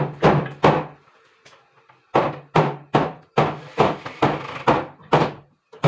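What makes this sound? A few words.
wood knocking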